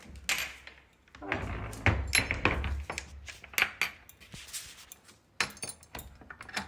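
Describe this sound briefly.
Irregular thumps, clicks and rustling from a hand-held phone being carried while walking.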